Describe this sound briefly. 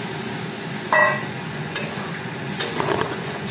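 A metal spatula clinking and scraping now and then against a metal kadai as a ridge gourd and potato curry is stirred after water has been added, over a steady hiss from the pan heating on the stove.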